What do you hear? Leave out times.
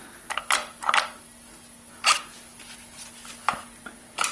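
Scattered metallic clinks and taps of a hand tool prying and knocking at the front of a stripped BMW N54 engine, about nine short knocks spread unevenly, under a faint steady hum.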